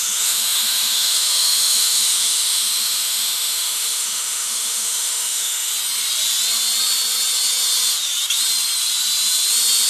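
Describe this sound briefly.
Small foldable toy quadcopter drone flying close by: its motors and propellers make a steady high whine that wavers a little in pitch as it manoeuvres.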